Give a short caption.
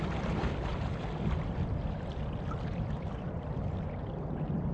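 Small waves lapping on a sandy lakeshore, with a steady low rumble of wind on the microphone.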